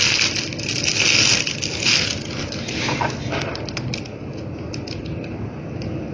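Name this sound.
piping bag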